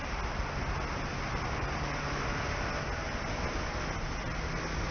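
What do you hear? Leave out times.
Onboard sound of a Spec Racer Ford Gen3 race car at speed: its four-cylinder engine revs up in rising sweeps, with several short drops where it shifts or lifts off.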